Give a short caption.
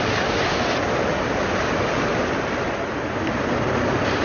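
Sea surf: a steady rush of breaking waves.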